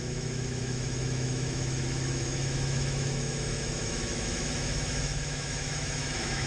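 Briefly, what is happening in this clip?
Supercharged 5.7 Hemi V8 heard from inside the pickup's cab, running at light throttle and low speed while still cold.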